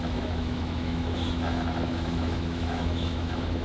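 Motor launch engine running steadily at speed, a constant hum with wind on the microphone.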